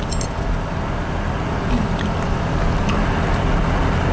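Steady low rumble and hum of background noise, with a few faint crinkles and clicks from small candy wrappers being picked at by hand.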